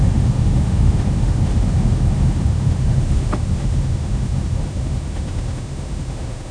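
Low, steady road and engine rumble of a car driving in city traffic. It fades over the last couple of seconds as the car slows behind the traffic ahead.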